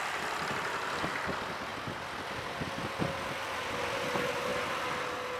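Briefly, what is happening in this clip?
A procession of farm tractors, vintage and modern, driving past one after another, their diesel engines swelling and fading as each goes by, with a car or two at the tail.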